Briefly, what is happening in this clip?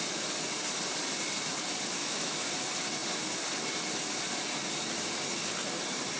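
Heidelberg GTO 52 five-colour sheetfed offset press running steadily.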